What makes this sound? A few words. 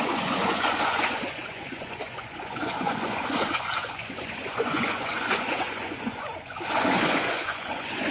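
waves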